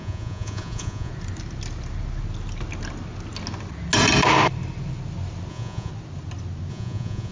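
Liquid poured in a thin stream onto a rusty knife blade in a plastic tray, with faint trickling and drips. A little before halfway, a brief loud clatter and splash.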